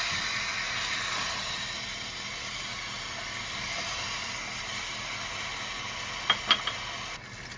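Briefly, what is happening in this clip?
Chicken pieces and vegetables sizzling as they are stir-fried in a pot.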